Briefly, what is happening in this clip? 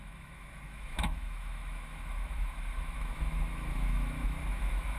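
Wind and road rumble from a moving car, picked up by a camera mounted on its front, growing louder.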